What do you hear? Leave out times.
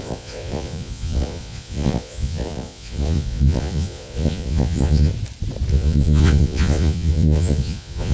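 Footsteps on a dry, cracked earthen path: irregular soft thuds and scuffs with low rumble.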